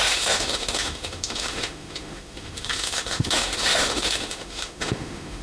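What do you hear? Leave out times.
Hands handling foil trading-card packs: scattered clicks and rustles as the packs come out of the box.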